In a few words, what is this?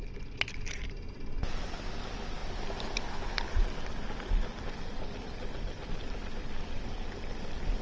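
frying pan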